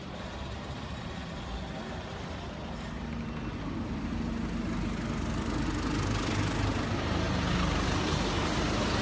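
A bus's engine running close by, getting louder from about three and a half seconds in and staying loud, over general road traffic.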